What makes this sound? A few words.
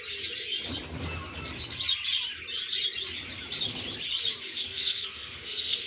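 pigeon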